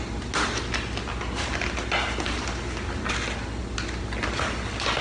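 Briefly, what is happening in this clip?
Rubber road-bike tyre being worked by hand over the edge of the wheel rim: irregular sharp snaps and rubs, about a dozen, a few of them louder.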